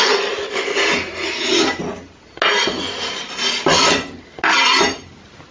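Chef's knife blade scraping across a wooden cutting board, pushing diced tomatoes off the board into a pot in about four long scrapes, followed by a sharp knock near the end.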